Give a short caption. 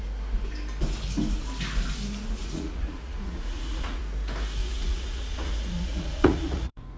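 Liquid poured from a small drinks carton onto muesli in a plastic cup, a splashing trickle in two goes.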